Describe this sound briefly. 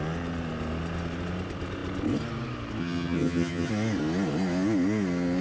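Dirt bike engines revving up and down on a rough off-road climb, the pitch rising and falling constantly with the throttle.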